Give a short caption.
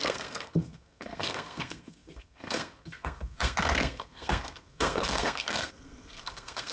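Plastic packaging crinkling and rustling in irregular bursts separated by short silent gaps, as parcels and a bag of dried glass noodles are handled.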